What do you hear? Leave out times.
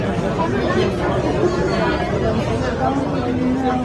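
Chatter of many people talking at once among diners and passers-by, overlapping voices with no single clear speaker.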